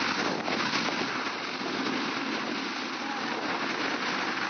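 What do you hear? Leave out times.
A Zubr-class military hovercraft's gas turbines, ducted propellers and lift fans running steadily. It is a loud, continuous, even rush of noise with no breaks.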